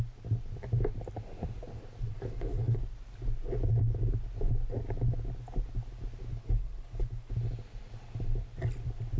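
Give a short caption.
Muffled low rumbling with scattered faint clicks and knocks, as heard by a camera filming underwater: water moving against the housing and handling noise.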